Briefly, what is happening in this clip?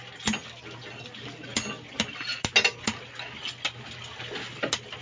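Hammer striking concrete around a toilet bowl's base, chipping it away to free the toilet for removal.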